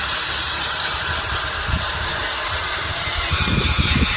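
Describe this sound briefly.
Handheld angle grinder with an abrasive disc grinding a forged steel cleaver blade, a continuous high grinding hiss over the motor's whine.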